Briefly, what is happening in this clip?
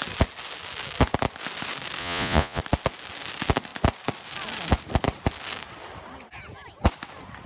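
Fireworks display: a rapid run of bangs from aerial firework bursts over a crackling hiss.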